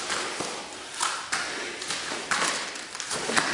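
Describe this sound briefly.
Irregular series of thuds and slaps as bare feet and hands land on foam martial-arts floor mats during fast squats, burpee jumps and rolls.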